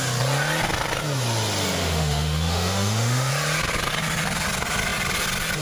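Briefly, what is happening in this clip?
Off-road competition 4x4's diesel engine working hard under load, its revs climbing and dropping back again and again as the driver works the throttle up a muddy slope.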